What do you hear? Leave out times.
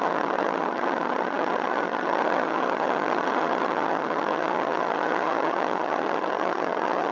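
Steady in-cabin drone of a 1.9-litre diesel car on the move: engine hum mixed with road and tyre noise.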